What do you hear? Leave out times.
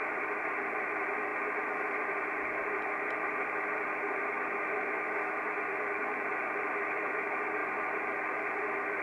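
Kenwood TS-680S transceiver on the 6-metre band at 50.148 MHz playing steady band hiss through its speaker with no station on frequency, the hiss cut off above the voice range. A few faint steady tones sit in the hiss.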